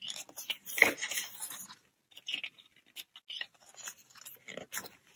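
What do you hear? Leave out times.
Paper rustling and crinkling as the pages of a glossy photo book are turned and handled.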